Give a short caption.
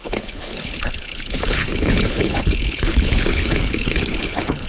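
Rocky Mountain Slayer mountain bike ridden fast down dirt singletrack: tyres rolling on dirt, the chain and frame rattling with many sharp clacks over bumps, and wind rushing on the GoPro's microphone.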